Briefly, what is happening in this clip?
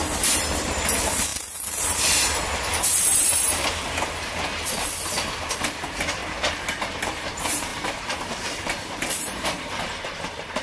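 Diesel locomotive approaching and passing close by.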